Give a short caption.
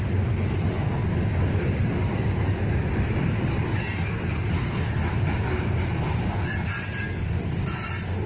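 Loaded CSX coal hopper cars rolling past on the rails: a steady, heavy rumble of wheels on track.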